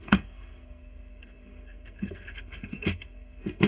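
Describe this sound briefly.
Irregular knocks and clatter of aquarium equipment, such as the heater and filter, being handled and removed from a tank.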